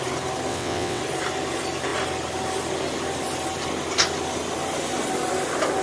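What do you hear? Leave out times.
Sumitomo SH210 hydraulic excavator at work: its diesel engine running steadily with scraping and a few sharp clunks as it loads soil into a dump truck.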